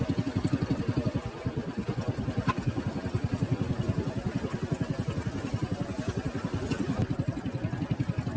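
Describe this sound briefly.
Small vehicle engine running steadily while driving along a rough dirt road, with a rapid, even pulsing beat.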